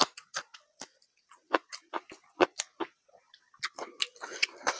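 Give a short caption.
Close-miked chewing of a mouthful of rice and mutton curry.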